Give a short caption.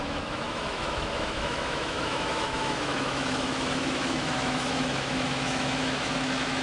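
A parked fire truck's diesel engine idling steadily, a constant low drone.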